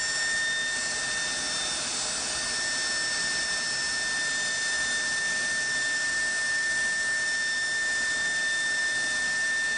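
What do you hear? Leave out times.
General Electric F110-GE-100 turbofan running on a test stand in an enclosed engine test cell: a loud, steady roar with a high whine held at one pitch.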